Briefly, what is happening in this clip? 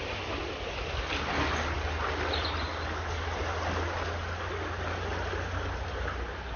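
Steady rush of river water pouring through the channel beside a Thames lock.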